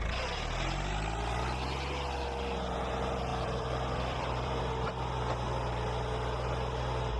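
Swaraj 744 XT tractor's three-cylinder diesel engine running hard under load, pulling a heavily loaded trolley. The engine note rises about half a second in and then holds steady.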